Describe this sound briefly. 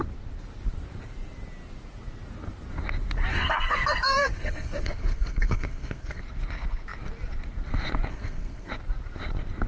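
Wind rumbling on the microphone.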